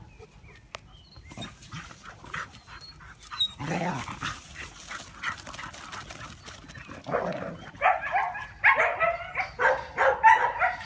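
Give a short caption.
Dogs barking in scattered bursts of short, sharp calls, with quieter stretches between them.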